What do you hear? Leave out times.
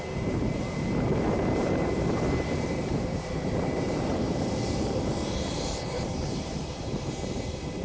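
Aircraft engines: a loud, steady rush with a thin high whine running through the later part.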